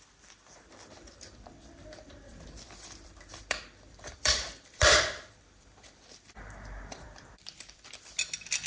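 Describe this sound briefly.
Small plastic and metal parts of a diecast model car clicking and tapping as they are handled.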